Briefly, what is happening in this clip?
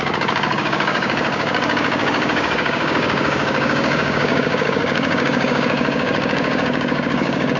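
Two-wheel walking tractor's single-cylinder diesel engine chugging steadily under load as it pulls a trailer through mud.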